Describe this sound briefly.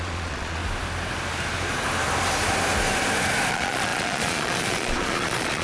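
Electric locomotive hauling a freight train of hopper wagons past at speed, close by.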